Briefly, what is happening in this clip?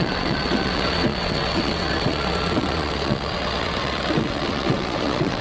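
Large vehicle engine idling steadily, with a steady high-pitched tone above it.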